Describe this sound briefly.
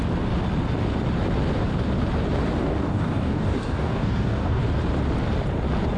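Porsche lapping a racetrack at speed, heard from a low-mounted action camera: steady wind buffeting the microphone and road roar, with the engine note faint beneath.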